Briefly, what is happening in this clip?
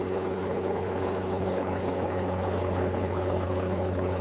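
Heavy diesel engine of earthmoving machinery running steadily: a continuous low hum whose pitch shifts only slightly now and then.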